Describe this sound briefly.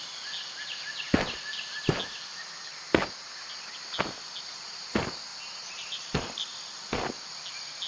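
Crickets chirping in a steady high chorus.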